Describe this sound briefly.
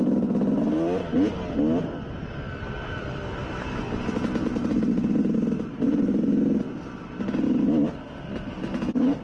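Yamaha YZ250 two-stroke dirt bike engine being ridden along a trail. The throttle is opened and shut in repeated bursts, so the engine note keeps rising in pitch and dropping back.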